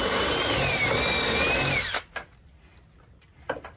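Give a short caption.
Cordless drill with a 13/32" bit boring bolt holes through a wooden roof rafter, in three runs.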